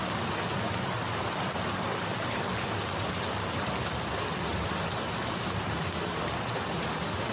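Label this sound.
rain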